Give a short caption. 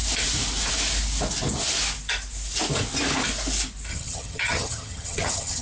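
A bantam hen sitting on her nest, making quiet hen sounds, with rustling and small clicks from the hay around her.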